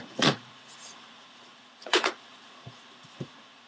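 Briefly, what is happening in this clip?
Clatter of scissors and a roll of tape being set down and handled on a tabletop: a handful of sharp knocks and clunks.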